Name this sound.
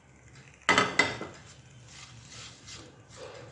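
frying pan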